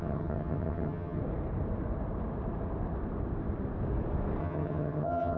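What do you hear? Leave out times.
Steady, deep rushing noise like a rainstorm soundtrack.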